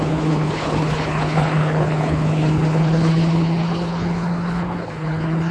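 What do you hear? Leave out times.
Pickup truck engine held at high revs during a burnout, its tyres spinning against the pavement.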